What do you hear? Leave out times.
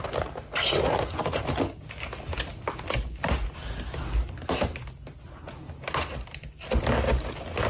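Irregular clicks, taps and rustles of hands working at a boxed doll's plastic and cardboard packaging.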